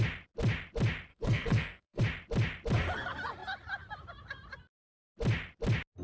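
A rapid run of loud whack-like slap sounds, about three a second, in time with a cat swatting another cat with its paw. The hits give way to about two seconds of jumbled scuffling noise, then two more hits near the end.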